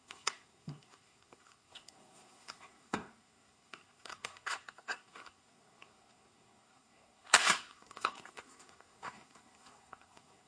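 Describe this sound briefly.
Steel coil spring and plastic chain brake parts of a Husqvarna 55 chainsaw's chain guard being handled and fitted: scattered small clicks and rattles.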